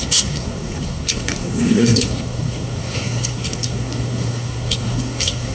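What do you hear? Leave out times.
Eating crab by hand: crunching and chewing.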